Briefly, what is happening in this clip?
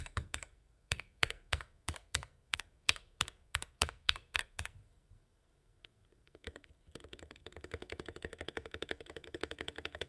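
ARDOR GAMING Katana mechanical keyboard with Gateron Mint switches being typed on.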